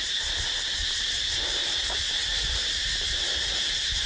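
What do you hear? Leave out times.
Steady chorus of crickets and other insects trilling in tropical vegetation, with the walker's footsteps on a concrete path at an even pace.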